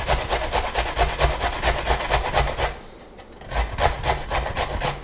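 Fresh ginger root being grated on a metal box grater: quick rhythmic rasping strokes, about five a second, with a short pause about three seconds in before the strokes start again.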